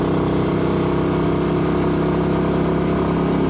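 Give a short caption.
Royal Enfield Classic 350's single-cylinder engine running steadily under way, its note shifting slightly a few times with the throttle.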